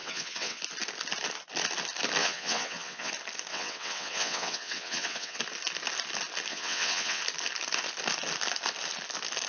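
Clear plastic film on a diamond-painting canvas crinkling as it is handled and folded: a dense, continuous crackle with a brief break about a second in.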